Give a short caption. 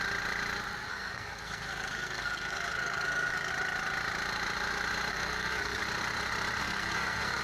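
Rental go-kart engine heard from the kart itself, its revs and loudness rising and falling through the lap.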